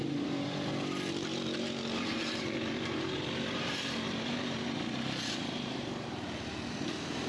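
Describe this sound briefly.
Rusi Macho 175 motorcycle's single-cylinder engine running under way.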